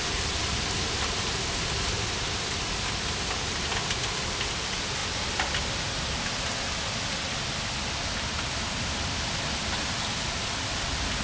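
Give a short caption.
Heavy thunderstorm rain pouring down steadily.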